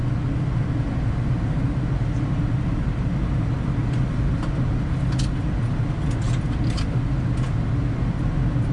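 Steady low rumble of airflow and engines on a Boeing 787 flight deck during final approach, with a few faint clicks about halfway through.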